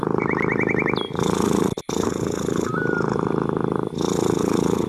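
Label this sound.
cat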